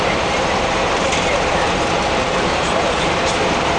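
Steady engine and road noise heard inside the cabin of a moving bus.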